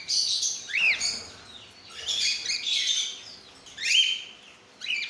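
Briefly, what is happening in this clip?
A flock of cockatiels chattering with repeated chirps and short whistled calls, with wings flapping.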